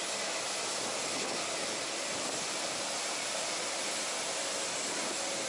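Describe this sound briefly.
Steady rushing whine of an aircraft turbine running continuously, with a steady hum-like tone underneath.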